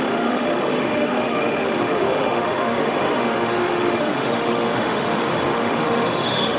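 N700-series Kyushu Shinkansen train at a station platform: a loud, steady wash of train and platform noise. Faint high tones sit above it, with two short high chirps near the end.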